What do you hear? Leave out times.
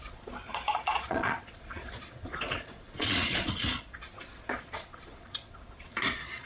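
Kitchen clatter of scattered knocks and scrapes: the plastic lid of a food processor bowl being lifted off and set down, and a spoon knocking and scraping in an enamelled pot of tomato soup.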